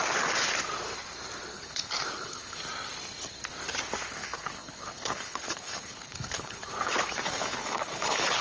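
Catalpa leaves and branches rustling as they are handled, with a few sharp clicks of hand pruning shears snipping off the fruit pods, spaced a second or more apart.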